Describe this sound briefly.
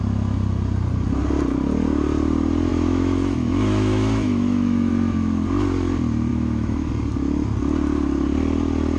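Suzuki DR-Z400's single-cylinder four-stroke engine being ridden along a dirt trail, its revs rising and falling again and again as the throttle is worked.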